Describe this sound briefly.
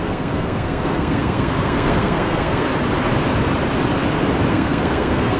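Steady wind and water noise.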